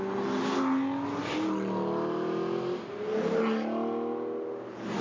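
A performance car engine revving hard. Its pitch climbs and drops back in steps, with short sharp cracks from the exhaust about four times.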